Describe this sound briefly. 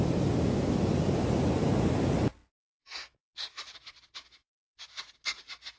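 A camel's low grumbling call fades out.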